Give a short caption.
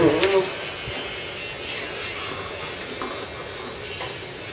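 Czechoslovakian wolfdog puppies with their mother on a tiled floor.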